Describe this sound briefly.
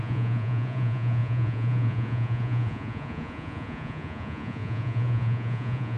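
A steady low hum over a constant hiss, with no speech.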